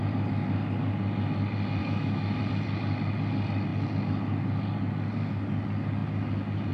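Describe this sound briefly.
John Deere 4955 tractor's six-cylinder turbo diesel running steadily under load while pulling a lime spreader, fading gradually as it moves away.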